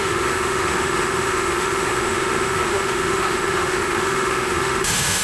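Remeza two-cylinder belt-driven air compressor running under load with a steady hum as its 50-litre tank nears full pressure of about 9 bar. About five seconds in the motor stops and a short loud hiss of air follows: the pressure switch cutting out at full pressure.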